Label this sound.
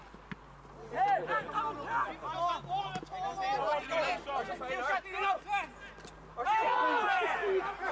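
shouting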